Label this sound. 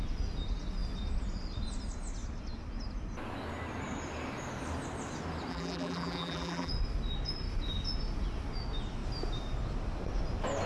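bird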